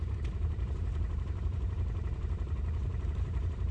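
Tracked ATV engine idling, a steady low rumble.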